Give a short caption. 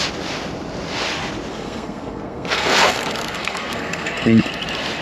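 Rustling and handling noise from clothing and fishing tackle while a hooked fish is played on a bent rod.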